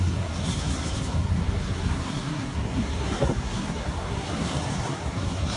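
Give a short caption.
Long freight train of empty stake wagons rolling past close by: a steady rumble and clatter of wheels on the rails, with a few sharp clicks scattered through.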